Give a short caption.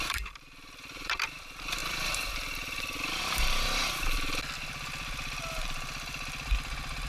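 Enduro dirt bike engine running, mostly at low, steady revs.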